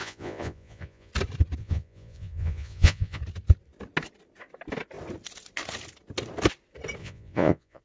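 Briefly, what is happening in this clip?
Food packages and clear plastic organizer bins being handled while a kitchen drawer and fridge are restocked. There are many sharp clicks and knocks as items are set in place, and packaging crinkles and tears.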